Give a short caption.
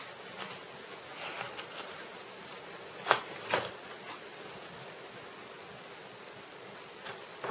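Hands working washi tape and paper on a planner page: scattered light taps, clicks and rustles as the tape is laid and pressed down, over a faint steady hiss.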